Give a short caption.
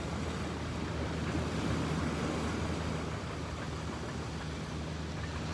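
Surf washing on a beach, with the low, steady drone of a tractor engine running underneath.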